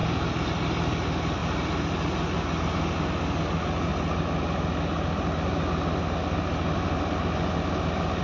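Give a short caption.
A tractor's diesel engine running steadily under load, driving a Sultan wheat thresher whose drum and fan add an even, loud rushing noise as wheat sheaves are fed in.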